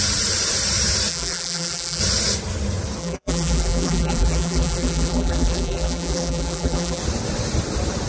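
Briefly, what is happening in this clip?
Steam express locomotive 01 509 (DR class 01.5) hissing steam from its open cylinder drain cocks over a steady low rumble as it moves slowly.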